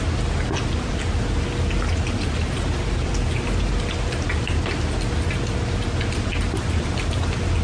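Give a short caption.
Several cats eating soft homemade raw food from paper plates: faint, scattered small clicks of chewing and licking over a low steady hum. The food is ground, with bone meal instead of bones, so there is no crunching.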